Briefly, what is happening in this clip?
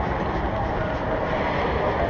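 Steady rushing background noise of a mall concourse, heard from a camera carried low while walking, with a few faint clicks.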